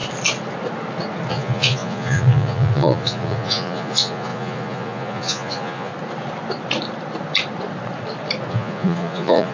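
Two people eating rice and curry by hand: soft chewing and wet mouth smacks, with fingers squishing rice against steel plates, heard as scattered short clicks.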